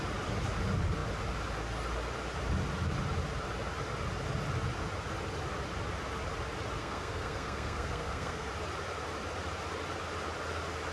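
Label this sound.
rain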